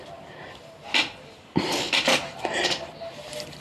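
Mostly quiet small room, broken by a short sharp click a little over a second in, another just before two seconds, and a few faint soft sounds after it.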